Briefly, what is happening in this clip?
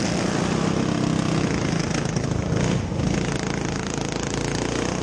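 Onboard sound of a racing go-kart's single-cylinder clone engine under race throttle, its pitch rising and falling again and again as the driver goes on and off the gas through the corners.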